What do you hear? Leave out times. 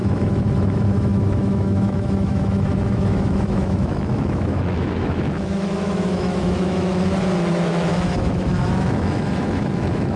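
Electric motors and propellers of a small remote-controlled multirotor drone, heard from its own onboard camera.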